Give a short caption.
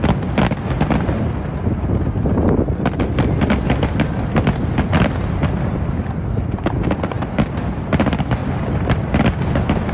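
Aerial fireworks going off in a rapid, continuous barrage.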